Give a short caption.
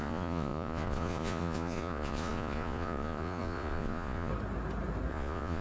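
Open-sided wagon of a narrow-gauge tourist train running along the track, with a steady rumble of wheels on rails and scattered clicks.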